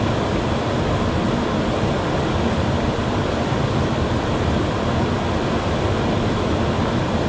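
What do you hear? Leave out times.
Small waterfall pouring into a plunge pool in a narrow rock gorge: a deep, steady rush of falling water that does not change.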